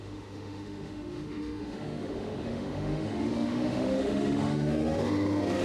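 ScotRail electric multiple unit pulling away from the platform, its traction motors whining in a pitch that rises as the train gathers speed, over a low running rumble, growing steadily louder.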